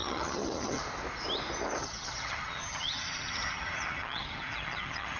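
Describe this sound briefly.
Small birds chirping and trilling.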